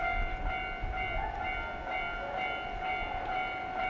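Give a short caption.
Shin-Keisei 8800-series electric train with a steady whine of several high tones over a low rumble.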